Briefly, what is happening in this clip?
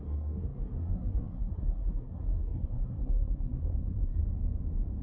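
A car's engine and road noise as a low rumble inside the cabin, picked up by a dashboard camera, as the car pulls away from a stop and gathers speed.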